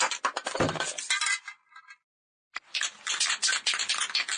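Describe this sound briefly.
Aerosol spray can shaken hard, its mixing ball rattling rapidly inside, in two bouts.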